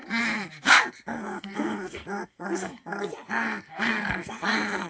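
Rottweiler puppy play-growling at a hand: a run of short, high growls, about two a second, with one sharp yip about a second in.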